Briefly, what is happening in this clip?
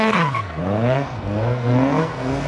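A Mk2 Ford Escort's engine revving hard and dropping back over and over while it spins donuts, with its rear tyres squealing and smoking on the tarmac.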